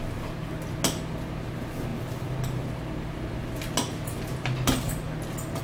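Spoon clinking against a bowl at a meal table: a few sharp clinks, the loudest about a second in, with more near four and five seconds.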